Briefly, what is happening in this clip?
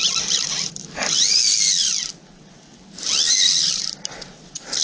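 Fly line being stripped in through the rod guides in about ten short pulls. Each pull is a hissing, squeaky zip that rises and falls in pitch, with short pauses between them.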